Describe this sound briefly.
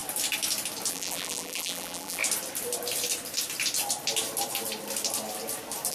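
Water splashing and sloshing in a large steel basin as a young macaque paddles through it, with water being scooped and rubbed over another monkey and a thin stream running.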